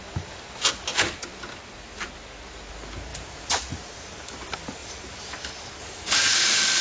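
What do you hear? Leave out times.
Scattered light clicks and taps of tools and plastic trim under a steering column.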